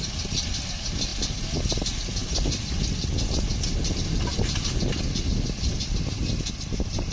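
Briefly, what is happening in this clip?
A tractor pulls a small square baler working through straw. The tractor engine runs steadily under the dense clatter of the baler's pickup and bale-forming mechanism.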